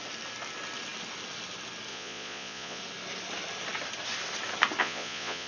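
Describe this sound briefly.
Bachmann N-gauge Peter Witt streetcars running on the track: a faint steady hiss of small motors and wheels, with a few light clicks scattered through it.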